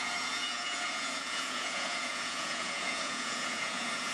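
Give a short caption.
Double-deck regional passenger train passing close on electrified track: its running and wheel-on-rail noise.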